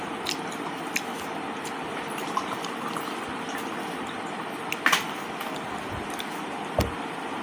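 A person eating rice by hand: small clicks and mouth sounds of chewing over a steady background hiss, with two sharper knocks, one about halfway through and one near the end.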